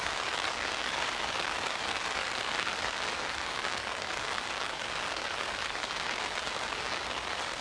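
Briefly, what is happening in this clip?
Rain falling steadily on an umbrella overhead: a dense, even patter with no let-up.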